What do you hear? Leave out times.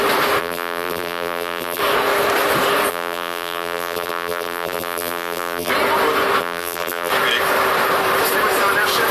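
Kyiv Metro train running at speed, heard from inside the car: steady rolling and running noise.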